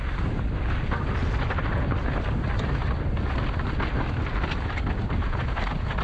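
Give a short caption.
Wind buffeting the microphone over the crunch of mountain bike tyres on loose rock and gravel during a fast descent, with frequent short knocks and rattles as the bike hits rocks.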